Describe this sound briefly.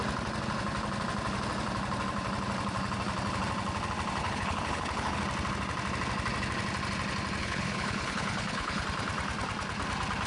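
Yanmar TF85 single-cylinder diesel engine of a two-wheel hand tractor running steadily with a rapid, even chugging beat as it works through paddy mud.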